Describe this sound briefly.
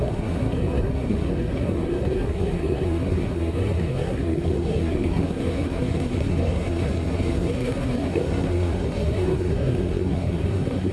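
Harley-Davidson V-twin motorcycle engine running steadily at cruising speed, heard close to the bike, with continuous road and wind noise.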